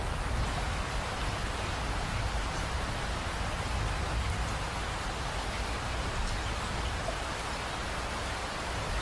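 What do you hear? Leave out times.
Steady rain falling: an even hiss with a low rumble beneath it.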